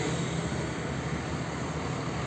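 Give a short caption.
Diesel engine of a Hino car-carrier truck running as it drives past, a steady low rumble with road noise, mixed with passing motor scooter traffic.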